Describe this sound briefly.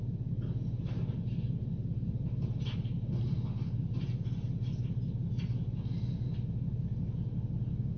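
Mercedes-Benz garbage truck with a Faun Rotopress body idling steadily with a low hum. Scattered knocks and clatter come from bins and refuse being handled at the rear loader.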